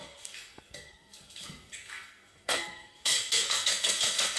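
Eggs being beaten with a whisk in a stainless steel mixing bowl: after a quiet start with a few faint clicks of eggs being cracked, a rapid run of metallic clicking strokes begins about three seconds in.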